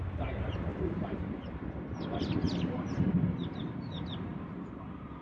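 Bird chirping: a quick run of short, high, falling notes, most of them in the middle seconds, over a low background rumble with a brief low bump about three seconds in.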